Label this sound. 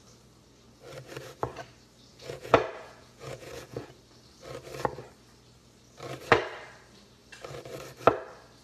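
knife chopping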